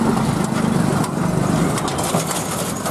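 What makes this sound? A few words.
truck engine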